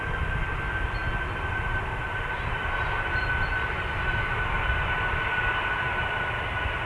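Boeing KC-135 Stratotanker's four turbofan engines running at taxi power: a steady rumble with one high whine that slowly falls in pitch.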